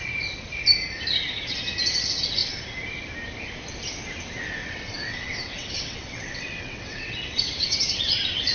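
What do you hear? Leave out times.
Several wild birds singing and calling at once: a dense chorus of overlapping high chirps and trills over a faint steady outdoor hiss.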